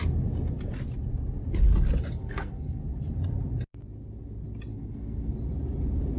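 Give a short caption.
Car engine and road noise heard from inside the cabin through a dashcam microphone: a steady low rumble with scattered light rattles and clicks.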